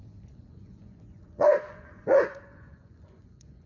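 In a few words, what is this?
dog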